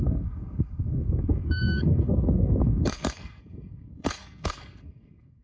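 Shot timer beeps once, then a pistol fires four shots: a quick pair, a pause of about a second, and a second quick pair, with wind rumbling on the microphone before the shots. The pause between pairs is the transition to the second target, slowed by losing the red dot for a moment.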